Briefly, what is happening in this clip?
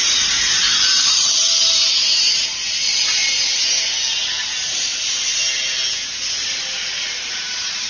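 Continuous mechanical rattling and clicking of metal parts as the steel rollers and shaft fittings of a roller heat press machine frame are handled and fitted, over a steady high-pitched hiss.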